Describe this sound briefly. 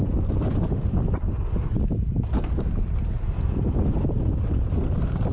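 Wind buffeting the microphone on a mountain bike riding downhill at speed, with tyres rolling over a dirt trail and frequent short knocks and rattles from the bike over bumps.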